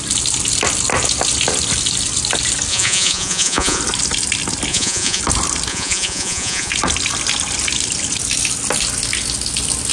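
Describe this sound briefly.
Marbles clicking and knocking along a wooden marble run.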